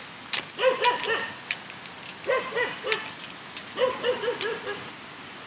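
A dog barking in quick runs of three or four barks, a run about every second and a half, with a few sharp clicks in between.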